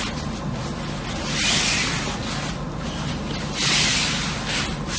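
Silk saree fabric rustling as it is handled and spread out, in soft swishes about two seconds apart.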